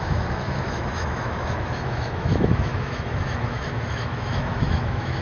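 Small electric pump running steadily with a rasping sound, pushing fog-machine smoke into the engine's intake for a vacuum-leak smoke test. A short thump about two and a half seconds in.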